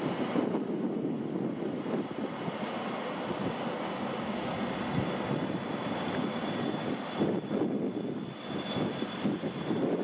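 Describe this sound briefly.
Boeing 737-300's CFM56-3 turbofan engines at takeoff power. A loud jet rumble builds as the airliner accelerates down the runway and lifts off.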